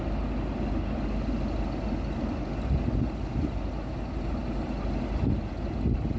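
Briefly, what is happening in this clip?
A Scania P truck's diesel engine runs steadily while its truck-mounted hydraulic loader crane is worked and the boom unfolds and lifts.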